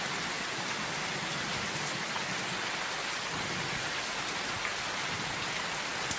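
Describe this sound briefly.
Heavy rain pouring steadily off a roof edge onto wet ground.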